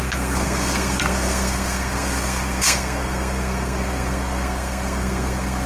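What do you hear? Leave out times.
Electric multiple unit passing, its wheels clicking rapidly over rail joints and the running noise rising as it nears. After a sudden cut, a steady low hum with occasional faint clicks while another electric train approaches slowly.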